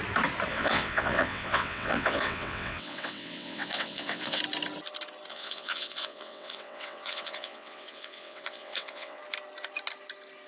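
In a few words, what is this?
screwdriver on plastic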